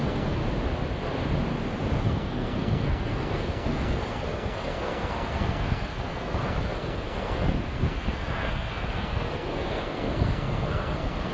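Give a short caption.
Tall waterfall rushing steadily as it plunges onto rocks, with wind buffeting the microphone.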